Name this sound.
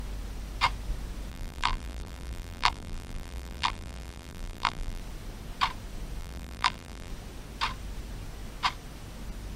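clock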